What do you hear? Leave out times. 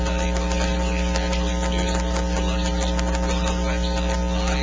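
Steady electrical mains hum with a hiss over it, unchanging in pitch and level.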